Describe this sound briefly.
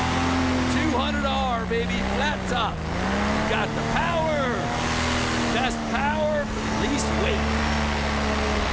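Paramotor engine and propeller running in flight.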